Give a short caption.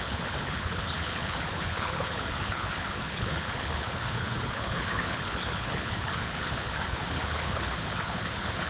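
Steady, even splashing and rushing of water in an outdoor swimming pool.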